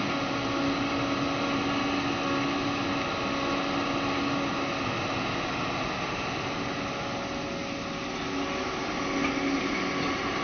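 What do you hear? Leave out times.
Hitachi hydraulic crawler excavator running steadily as it digs soil and swings to load a dump truck, its engine hum holding a few steady tones that come and go as it works.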